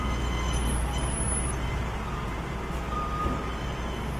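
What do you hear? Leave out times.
Night-time city ambience: a steady low rumble of distant traffic and machinery.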